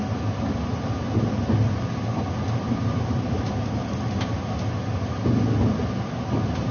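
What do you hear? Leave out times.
Interior running noise of an E653 series electric limited express train: a steady low hum and rumble, with the faint whine of its IGBT-VVVF inverter motors and a few light knocks.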